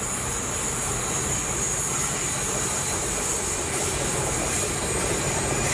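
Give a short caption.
Freightliner Class 66 diesel locomotive approaching and passing at the head of a container freight train.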